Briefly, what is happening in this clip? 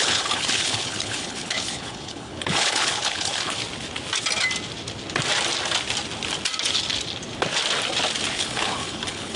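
A hand-forged battle axe, made from an old pick axe head, chopping into a dead fallen tree.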